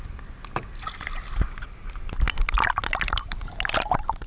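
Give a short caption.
Lake water sloshing, gurgling and splashing against a camera riding at the waterline of a kayak, with sharp splashes scattered through.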